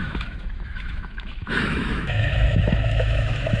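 Water noise picked up by an action camera in the sea: a quiet stretch at the surface, then from a little under halfway a steady, muffled low rumble with faint ticks as the camera goes under.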